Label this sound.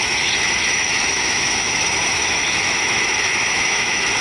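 outdoor ambience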